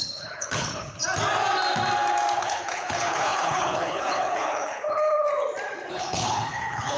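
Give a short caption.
Indoor volleyball rally.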